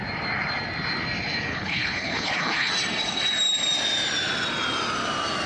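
Single-engine F-16 Fighting Falcon jet on its landing approach with gear down: a steady jet roar with a high engine whine that slides down in pitch, growing louder toward the middle.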